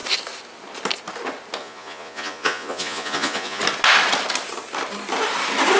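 A cardboard toy box being opened by hand, with the plastic tray sliding out: scattered clicks and scrapes of cardboard and plastic, a sharp tap about three and a half seconds in, and a longer rustling scrape near the end.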